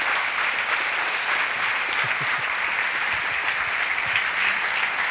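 Audience applauding: many hands clapping in a steady, even clatter.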